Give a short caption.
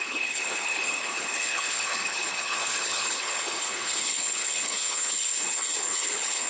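Freight train cars rolling past on a curve: a steady hiss and rumble of wheels on rail, with high steady squealing tones over it, typical of wheel flanges grinding on curved track.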